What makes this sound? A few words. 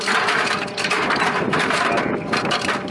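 ammunition belt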